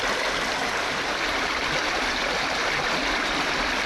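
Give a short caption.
River water rushing steadily over low rock ledges and small cascades.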